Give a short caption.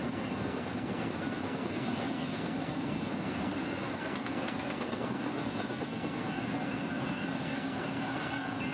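Double-stack intermodal container train rolling past close by: a steady loud rumble of wheels on rail, with a few steady tones riding on it and no change in pace.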